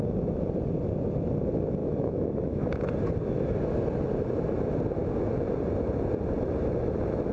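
Weight-shift microlight trike's engine and pusher propeller running steadily, mixed with wind rush on the microphone, as the trike rolls along the runway: a loud, even rumble.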